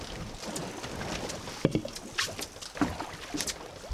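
Sea water splashing and sloshing against the boat's side as a hooked halibut is brought up to the surface alongside, with a couple of sharp knocks, about two and three seconds in.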